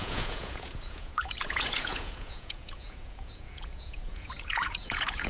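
Water splashing and trickling in lake shallows as a perch is released by hand, in short clusters of splashes. Behind them a small bird repeats a high, short note about twice a second.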